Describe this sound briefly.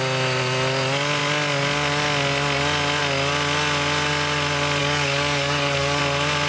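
Small single-cylinder petrol engine of a CY50 mini rotary tiller running at high speed while its tines churn hard, uncultivated soil. The engine note is steady, with slight dips in pitch a few times as the tines dig in under load.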